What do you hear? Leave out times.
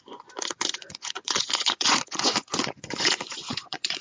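Shiny foil wrapper of a 2015 Topps Finest trading-card pack crinkling and tearing as it is opened, with cards being handled, in a dense run of short crackles.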